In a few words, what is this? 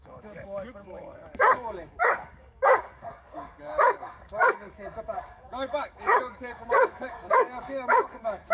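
dog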